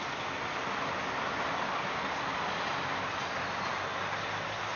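Mantled howler monkeys calling as a continuous rough, rumbling chorus, over a steady high-pitched insect drone.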